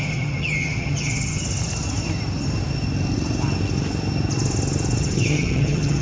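Forest ambience: insects buzzing in repeated rapid-pulsing bursts about a second long over a steady high drone, with several short downward-sliding chirps and a low steady rumble.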